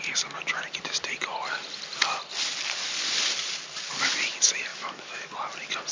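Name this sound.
wild turkey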